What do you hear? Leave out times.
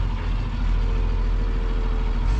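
Flatbed tow truck's diesel engine running as the truck drives along the motorway, with tyre and road noise; the low engine note shifts a few times.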